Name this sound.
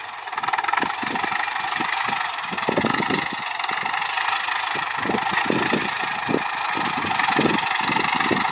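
tractor engine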